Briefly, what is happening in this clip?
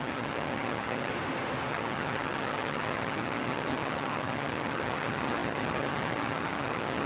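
Heavy rain falling steadily.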